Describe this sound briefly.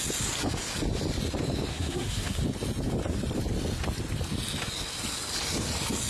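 Steel bread-cutter blade held against a large spinning wet grinding stone.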